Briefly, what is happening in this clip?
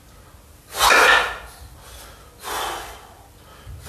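A man breathing hard from kettlebell exertion.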